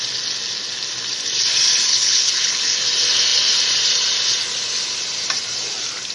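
Water poured into a hot pan of beef koftas frying in oil, hissing and sizzling as it goes in for the gravy. The hiss swells about one and a half seconds in and eases off about three seconds later, with a light tap near the end.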